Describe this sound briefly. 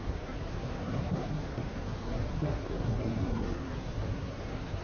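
Steady rain falling.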